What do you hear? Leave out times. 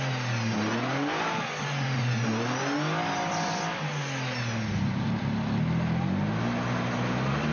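Off-road 4x4's engine pulling hard.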